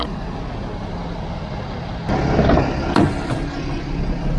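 A vehicle or boat engine running with a steady rumble, with two sharp knocks about half a second apart a little under three seconds in.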